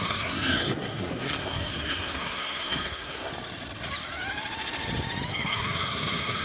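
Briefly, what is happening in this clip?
Electric RC monster truck's motor and gears whining as it drives on tarmac, the whine rising in pitch each time it speeds up, several times over, with rough tyre and road noise beneath.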